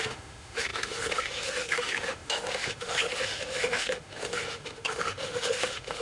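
Metal ladle stirring and scraping a chilli paste frying in oil in an aluminium pot, in a run of irregular scrapes against the pot bottom.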